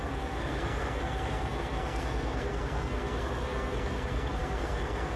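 Heavy diesel truck engine idling steadily, with an even, low pulsing beat.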